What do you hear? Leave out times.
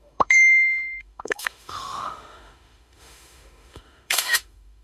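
A quick run of sharp clicks.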